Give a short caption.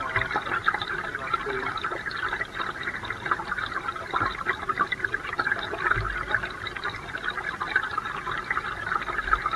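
Canoe being paddled on a river.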